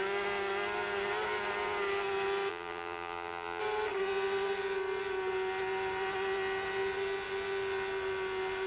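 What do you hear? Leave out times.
Kawasaki superbike's inline-four racing engine at high revs, with wind rush on the onboard microphone.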